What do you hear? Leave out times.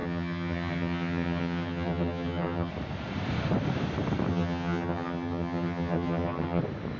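Wind buffeting the microphone over a steady background rumble.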